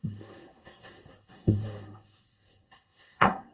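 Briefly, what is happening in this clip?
A wooden rolling pin rolling a thin sheet of baklava dough on a countertop: three strokes, each starting with a knock and fading away.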